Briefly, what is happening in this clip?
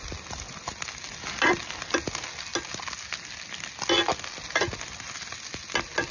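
Broccoli and carrots sizzling in a cast-iron pot, with a metal slotted spoon scraping and clinking against the pot as they are stirred.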